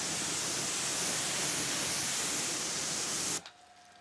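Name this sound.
pressure washer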